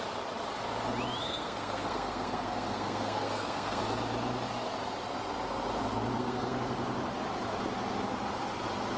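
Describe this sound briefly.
Tatra 8x8 trial truck's diesel engine running under load.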